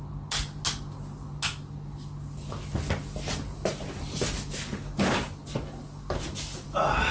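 Scattered light clicks and knocks of a person moving about a small room, with one sharper knock about four and a half seconds in and a short rustle near the end.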